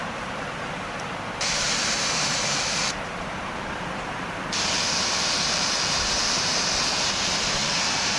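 Handheld electric drill running in two bursts against a gypsum board ceiling edge, fastening the board side pieces to the steel framing: a short run about one and a half seconds in, then a longer run from about four and a half seconds in that cuts off near the end. A steady low hum sits underneath.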